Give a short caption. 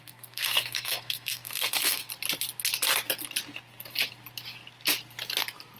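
Trading card pack wrapper being torn open and crinkled, an irregular run of crackling and tearing sounds.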